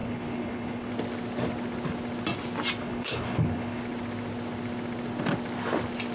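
A metal ruler being shifted and set down on a cutting table over cotton batting: a few light clicks and taps, the sharpest about three seconds in, with faint scrapes of a pencil marking along the ruler.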